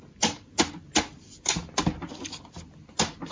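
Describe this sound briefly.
Plastic front bezel of a Dell Optiplex 7010 ultra small form factor desktop being pressed onto its metal chassis: sharp clicks and taps as its tabs are seated.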